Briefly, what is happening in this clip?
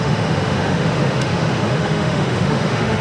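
Vehicle engine idling with a steady low hum.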